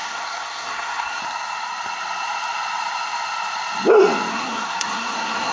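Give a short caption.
A dog barking, five short barks in all.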